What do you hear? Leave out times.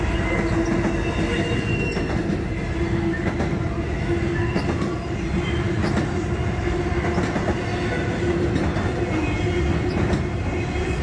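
Intermodal freight cars carrying highway trailers rolling past at steady speed: continuous wheel-on-rail rumble with a steady ringing tone from the wheels and scattered clicks as the wheels pass over the rail joints.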